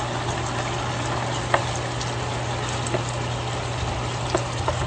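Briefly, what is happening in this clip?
Mapo tofu sauce simmering and bubbling in a pan.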